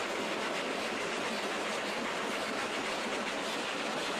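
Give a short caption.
Vintage steam-hauled metre-gauge train running, heard from an open carriage: steady wheel clatter and rumble on the track.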